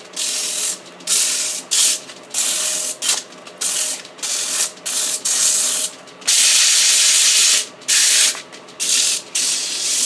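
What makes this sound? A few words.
wood lathe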